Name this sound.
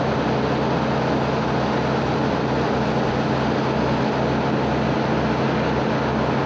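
machinery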